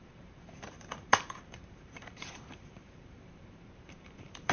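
Plastic DVD case being handled and snapped open: a few sharp clicks, the loudest about a second in, and two more near the end.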